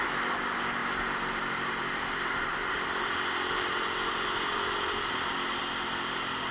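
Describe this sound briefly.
Romet Ogar Caffe 125's small single-cylinder four-stroke engine running on the move, its note drifting up and down with the throttle, under a loud steady hiss of wind and tyres on the wet road.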